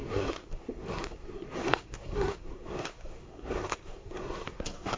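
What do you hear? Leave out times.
Close-miked crunchy biting and chewing of a white, fluffy food coated in green powder: many crisp crackles in quick succession.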